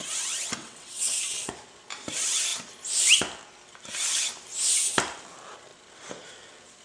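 Airgun high-pressure hand pump worked in steady strokes, about one a second, each stroke a hiss with a click, pushing air into an air-over-hydraulic pressure multiplier near 6,000 psi on the hydraulic side. The strokes stop about five seconds in, and one more faint stroke comes near the end.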